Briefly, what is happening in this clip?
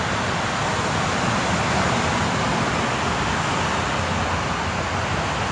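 Sea waves breaking and washing up a sandy beach: a steady, even rush, with wind noise on the microphone.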